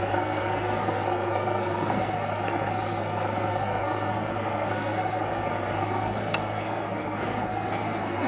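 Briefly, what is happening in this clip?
Heavy diesel engine idling steadily, a low even hum.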